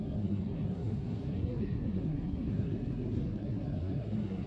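Madrid Metro train running, a steady low rumble with no let-up.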